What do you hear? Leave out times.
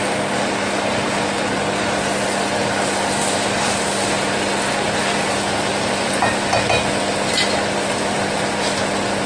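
Flat rice noodles and carrots sizzling as they stir-fry in a nonstick frying pan, over a steady machine hum.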